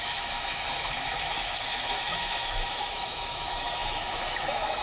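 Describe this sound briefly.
Scuba diver breathing through a regulator underwater.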